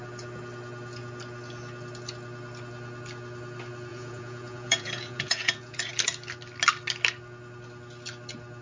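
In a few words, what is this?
tableware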